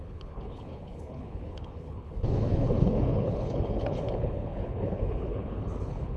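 Steady low rumble of road traffic on the highway overpasses overhead, with light clicks. About two seconds in, a rush of low noise comes in suddenly and stays louder.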